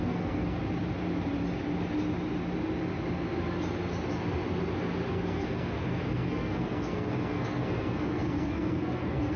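Hong Kong MTR Island Line M-Train, a Metro-Cammell-built electric multiple unit, running through a tunnel, heard inside the car: a steady rumble of wheels on rail with a steady low hum and faint ticks.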